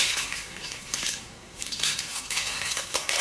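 A small candy wrapper being picked open by hand, crinkling in quick, irregular crackles.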